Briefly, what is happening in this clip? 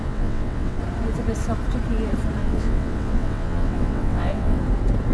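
A 4WD vehicle driving slowly up a shallow creek, its engine running under a steady rumble of tyres and water, heard from inside the cab.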